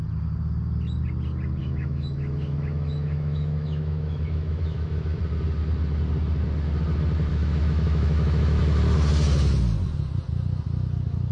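Yamaha Tracer 900 motorcycle's three-cylinder engine running steadily as the bike approaches, growing louder to a peak about nine seconds in, then dropping in pitch as it passes by.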